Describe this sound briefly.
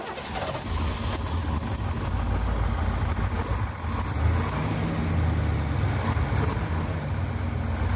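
1970 Chevrolet Chevelle SS's 454 LS6 big-block V8 starting up all at once and settling into a steady idle, its low note wavering slightly.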